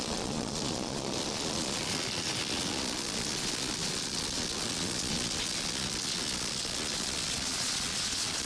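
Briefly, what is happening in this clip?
Heavy rain pouring onto pavement, a dense steady hiss.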